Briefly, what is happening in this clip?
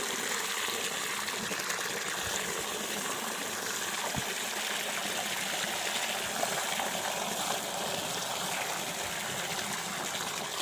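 Water from a hose jetting steadily into a metal pot, filling and frothing a potassium permanganate and bleaching powder disinfectant solution.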